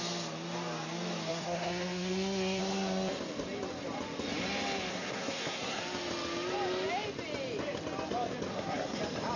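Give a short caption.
Two-stroke chainsaw running on a burning house's roof as firefighters cut through it, its engine pitch rising and falling.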